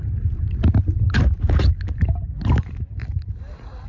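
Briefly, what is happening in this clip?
Water sloshing and splashing against a camera's microphone as it is carried through water on a swim through a flooded cave passage: a heavy low rumble with many sharp splashes and knocks.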